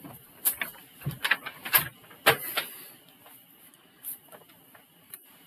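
A string of sharp clicks and knocks from something being handled close to the microphone, loudest about two seconds in, then a few fainter ones.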